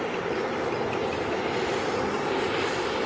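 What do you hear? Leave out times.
Butane gas torch running, a steady loud hiss of its flame jet.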